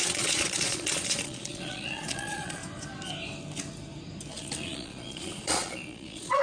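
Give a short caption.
Crinkling and light clicking of a plastic sachet as Nutrijell jelly powder is shaken into an aluminium saucepan.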